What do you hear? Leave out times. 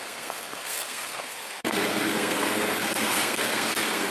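Steady rushing outdoor noise, with a few sharp snaps of dry branches as a hiker climbs through the dead branches of a fallen spruce.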